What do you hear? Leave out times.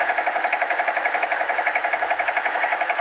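Engine of a small wooden fishing boat under way, running steadily with a rapid, even chugging.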